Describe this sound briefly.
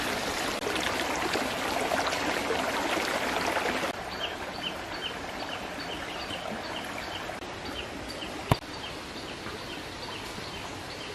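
Shallow stream running over rocks, a steady rush of water with a few sharp clicks.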